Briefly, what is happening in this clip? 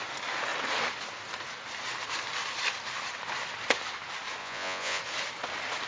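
Nylon fabric rustling and crinkling as gear is stuffed into a rucksack, in uneven patches.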